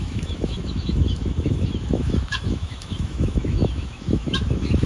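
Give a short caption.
Helmeted guinea fowl giving short, high chirps now and then while foraging, over a low, irregular rustle.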